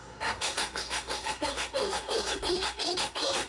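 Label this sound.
human voice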